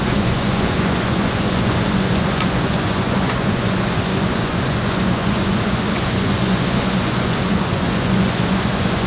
Suburb Ambience 01 (Wind)
Suburb environment, wind, noise of the trees and dry branches. The recording was made wintertime. Microphone: 3DIO, recorder: Tascam DR-680.
leaves, rumble, trees